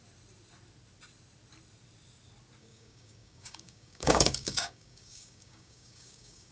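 Plastic hot glue gun set down on a lace-covered table, a short clatter of a few knocks about three and a half seconds in; otherwise faint handling sounds of lace being pressed down.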